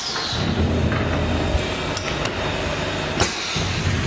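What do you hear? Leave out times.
PLC-controlled cover filling machine running.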